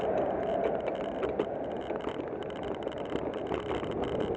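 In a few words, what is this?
train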